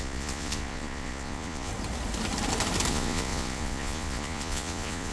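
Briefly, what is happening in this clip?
A large flock of feral pigeons cooing together.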